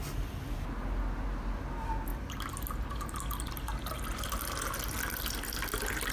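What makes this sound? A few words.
pouring water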